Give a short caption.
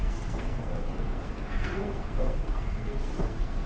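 Room tone of a small indoor room: a steady low hum with a few faint scattered clicks and brief, faint fragments of voices.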